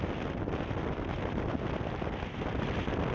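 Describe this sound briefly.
Wind buffeting the microphone of a side-mounted GoPro Hero 3+ on a moving Kaabo Wolf King GT electric scooter: a loud, steady rush with a few light clicks.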